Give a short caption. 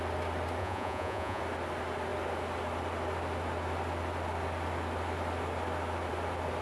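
Steady cockpit noise of a Bombardier Q400 turboprop airliner in cruise: the propellers' deep, even hum under a constant rushing hiss.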